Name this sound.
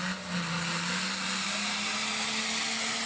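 tractor engine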